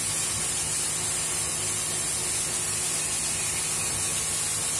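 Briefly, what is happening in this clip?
Steady hiss and crackle of the welding arc from a CRC-Evans P625 automatic pipeline welding head running a girth weld on steel pipe, with a steady hum underneath.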